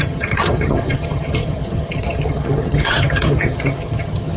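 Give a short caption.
Cat eating from a small dish: faint chewing with a few soft clicks spread through.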